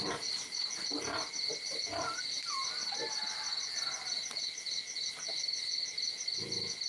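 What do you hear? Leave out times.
Insects trilling steadily in a fast, pulsing chorus.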